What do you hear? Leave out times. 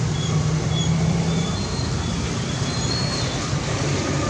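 Steady low rumble of background noise, like distant road traffic.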